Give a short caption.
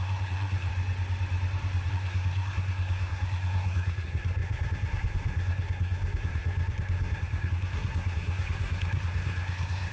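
Indian Scout Sixty's liquid-cooled V-twin being started: a few key clicks and a brief electric whir.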